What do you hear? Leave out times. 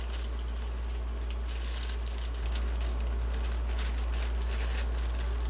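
Small plastic bag of screws crinkling and rattling in the hands, in short scattered rustles, over a steady low hum.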